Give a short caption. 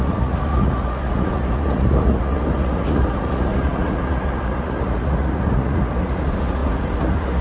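Steady low outdoor rumble with no distinct events.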